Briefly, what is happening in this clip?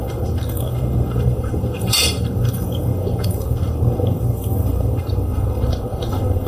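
A person chewing crispy turkey bacon close to the microphone.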